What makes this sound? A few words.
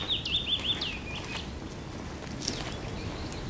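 songbird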